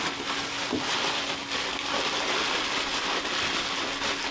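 Packaging crinkling and rustling as a baitcasting reel is unpacked, with a few sharp clicks.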